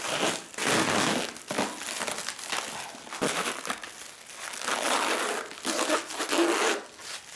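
Thin protective plastic film being peeled off a clear plastic bubble dome and crumpled by hand: crinkling and crackling in a run of uneven bursts with short pauses between them.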